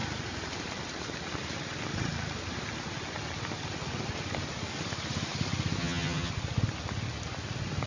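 Heavy rain falling and floodwater rushing over a road, a dense steady hiss that drops away abruptly near the end to a fainter wash.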